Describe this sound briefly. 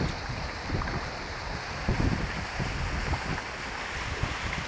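Wind buffeting the microphone in low gusts over a rushing of river water.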